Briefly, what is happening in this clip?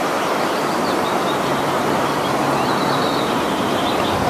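Short tap-in putt holed.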